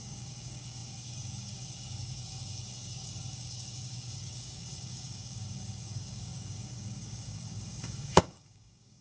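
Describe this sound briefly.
A broadhead-tipped arrow striking a foam archery target.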